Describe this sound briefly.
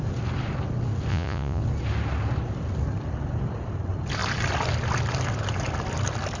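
Dry, stony, dusty soil being crumbled and scattered by hand in soft rustling swishes.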